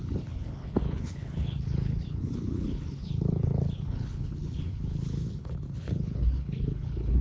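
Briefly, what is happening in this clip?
Domestic cat purring steadily as it is stroked: a continuous low pulsing rumble, with a few faint clicks from the hand and fur.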